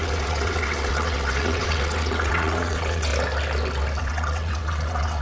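A steady low hum under a soft, even hiss, as of a vehicle idling, heard from inside the cabin.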